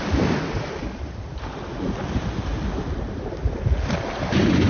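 Small sea waves breaking and washing up a sandy beach, with wind buffeting the microphone; the wash swells about half a second in and is loudest near the end.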